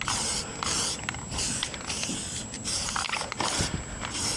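Aerosol can of tractor and implement spray enamel going in a run of short hissing bursts, about two a second, with a few small clicks between them.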